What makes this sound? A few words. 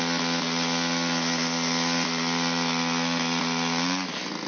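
model airplane engine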